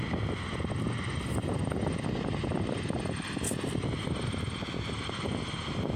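Jet engines of a China Eastern wide-body airliner running with a steady rumble and a faint whine as the plane rolls along the airfield, with wind crackling on the microphone.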